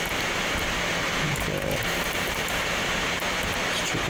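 Steady hiss of a desk microphone with faint, scattered clicks from a computer mouse and keyboard, and a short hummed voice sound near the middle.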